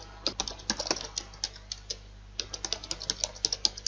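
Typing on a computer keyboard: a quick run of key presses, with a short pause a little past the middle before the typing picks up again.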